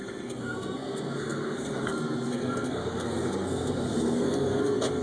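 Car engine and road noise heard from inside the cabin, growing steadily louder as the car accelerates away. One sharp click comes near the end.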